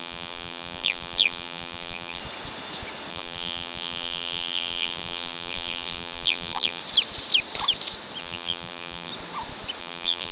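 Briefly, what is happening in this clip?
Mallard ducklings peeping at the nest: many short, high peeps in scattered clusters, over a steady background hiss.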